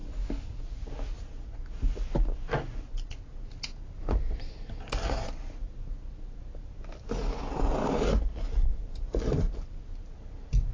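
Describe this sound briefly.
A taped cardboard shipping case being opened by hand: packing tape torn, cardboard flaps rustling, and the small sealed card boxes inside knocked and slid out.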